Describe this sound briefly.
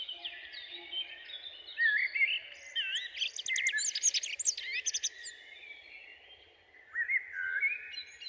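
Birdsong.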